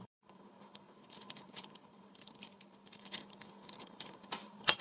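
Small metal keyring rings and acrylic charms clicking and scratching against each other as fingers handle them, a string of light irregular clicks with the loudest couple near the end.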